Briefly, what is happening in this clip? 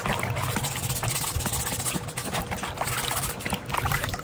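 Rubbing and scraping from hand work on chainsaw parts, going in uneven strokes with a few sharp knocks.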